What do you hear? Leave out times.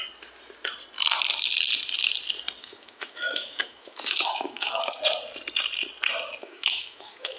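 Thin plastic bag crinkling around a bun as it is handled, in two crackly stretches.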